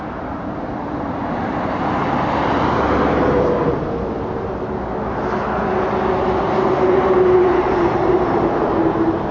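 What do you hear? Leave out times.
Steady road traffic of heavy lorries and cars passing on a busy road.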